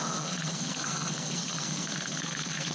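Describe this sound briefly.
Steady low hum of a bow-mounted electric trolling motor moving the boat, under a steady high drone of evening insects.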